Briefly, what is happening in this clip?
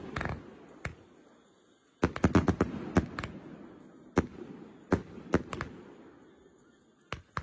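Aerial fireworks bursting one after another overhead: sharp bangs come in irregular clusters of several quick reports, each trailing off in an echoing rumble.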